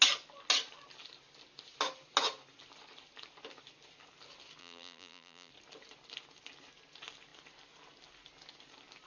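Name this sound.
spatula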